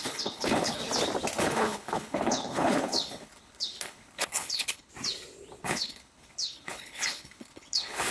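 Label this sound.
rustling leaves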